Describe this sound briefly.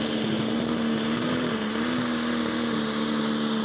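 Turbocharged diesel engine of a John Deere Pro Stock pulling tractor running flat out under load as it pulls the sled: a loud, steady drone whose pitch wavers only slightly.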